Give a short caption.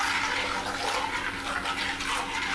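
A spoon stirring pineapple juice and sugar in a pan on the stove, the liquid swishing, with a couple of sharp clicks of the spoon against the pan.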